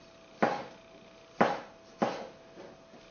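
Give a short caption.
Kitchen knife chopping cherry tomatoes on a cutting board: four sharp knocks of the blade striking the board, unevenly spaced.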